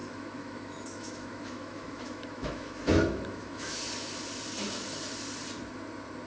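Kitchen clatter as cookware is handled: a light knock and then a sharper, louder clunk about two and a half seconds in, followed by a high hiss lasting about two seconds, over a steady background hum.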